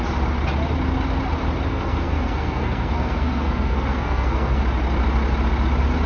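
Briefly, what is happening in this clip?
Heavy diesel engine of an earthmoving machine running steadily under working load, its pitch rising and falling gently.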